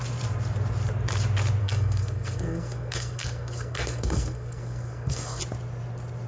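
A deck of tarot cards being shuffled by hand: a run of quick papery flicks and riffles, with a few sharper snaps of the cards about three and a half to four seconds in, over a steady low hum.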